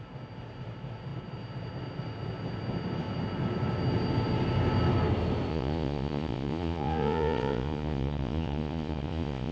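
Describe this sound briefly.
Irish Rail 071 class diesel locomotive.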